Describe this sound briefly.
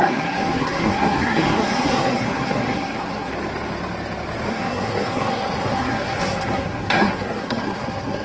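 Xiniu wheeled excavator's diesel engine running steadily under hydraulic load as the boom and bucket dig and swing, its pitch rising and falling with the work.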